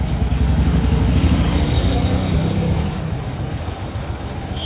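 Motor vehicle engine running close by, a low rumble that swells over the first couple of seconds and then eases off.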